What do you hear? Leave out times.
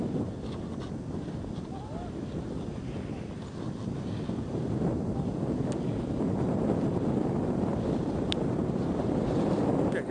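Wind blowing across the camera microphone.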